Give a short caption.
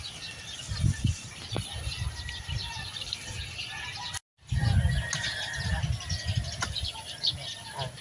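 Open-field ambience: wind buffeting the microphone in uneven gusts.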